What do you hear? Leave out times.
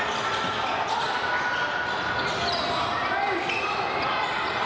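Busy gymnasium during a basketball game: a basketball bouncing on the hardwood, sneakers squeaking, and many voices talking and calling out across the echoing hall.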